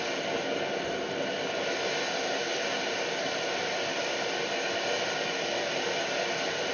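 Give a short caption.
Oxy-fuel cutting torch on a CNC torch table hissing steadily.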